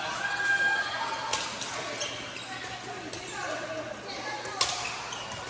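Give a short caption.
Badminton hall din: sharp cracks of rackets hitting shuttlecocks and knocks from play across several courts, with voices calling and chatting, all echoing in a large hall. A steady low hum runs underneath.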